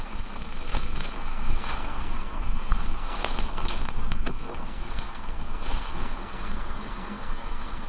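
Leafy brush rustling, with sharp snaps and crackles of twigs, as someone pushes a hand and body through thick undergrowth and steps through dry leaf litter, over a steady low rumble.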